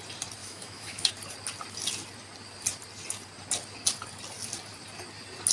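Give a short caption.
Close chewing and biting while eating a fried chicken lollipop: irregular short clicks and mouth smacks, over a faint steady low hum.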